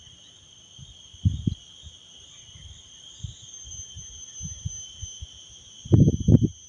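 Steady high-pitched insect chorus. Several low thumps break through it, the loudest a cluster of three about six seconds in.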